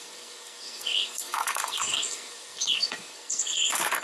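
Small birds chirping in short, downward-sliding calls, with a brief high trill near the end. Two louder bursts of rattling and clatter, about one and a half seconds in and near the end, as items are handled in a plastic storage tote.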